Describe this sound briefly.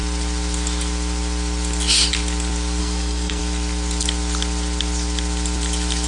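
Steady electrical hum with a stack of even overtones. A few faint clicks sit over it.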